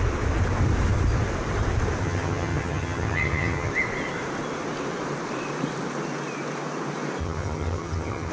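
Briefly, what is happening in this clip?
Fast-flowing river rushing over a stony bed in a steady wash of noise.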